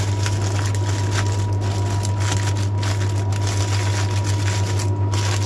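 Aluminium foil crinkling and rustling as it is folded and crimped around a whole fish, over a steady low electrical hum.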